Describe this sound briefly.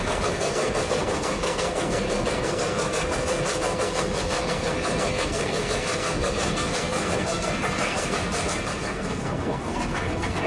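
Durango & Silverton narrow-gauge steam train running, the locomotive working with a quick, even beat over the wheel and carriage noise.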